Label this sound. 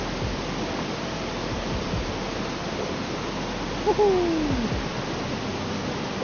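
waterfall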